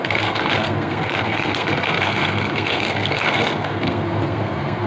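Clear plastic wrapper crinkling and rustling as a wristwatch is pulled out of it, a run of irregular crackles that dies down about four seconds in.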